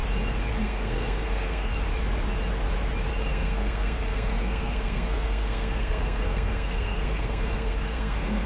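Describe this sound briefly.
Steady mechanical hum and hiss.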